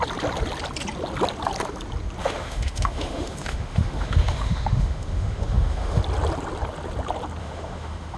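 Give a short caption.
Kayak being paddled on a calm, shallow river: paddle blades dipping and water dripping and splashing in an uneven rhythm.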